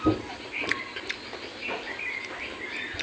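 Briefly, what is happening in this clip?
Birds chirping in the background, with the sharp clicks and smacks of someone eating by hand from a steel plate scattered throughout.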